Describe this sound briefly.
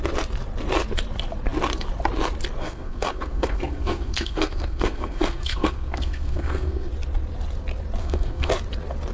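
Refrozen ice being bitten and chewed.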